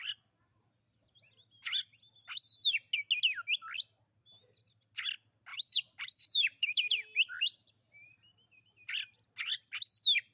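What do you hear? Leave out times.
Oriental magpie-robin singing.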